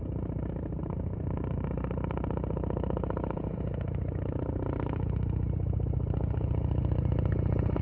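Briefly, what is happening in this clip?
Firefighting helicopter with a slung water bucket flying low overhead, its rotor and turbine noise loud and continuous.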